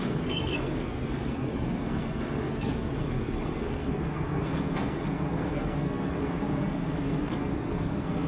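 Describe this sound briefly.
Steady rumble and hum of semi-automatic flatbread bakery machinery running.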